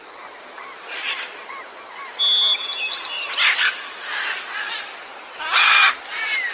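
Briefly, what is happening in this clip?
Birds chirping and calling.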